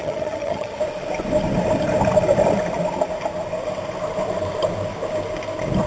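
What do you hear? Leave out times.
A scuba diver breathing through a regulator underwater.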